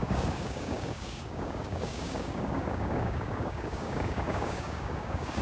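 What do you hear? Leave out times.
Strong wind buffeting the microphone in gusts, over the wash and splash of choppy open sea.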